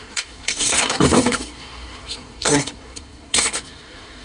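Thin steel transformer laminations clinking as they are pulled from the loosened core and dropped onto a pile of loose plates, as a scatter of separate metallic clinks with a cluster about half a second in.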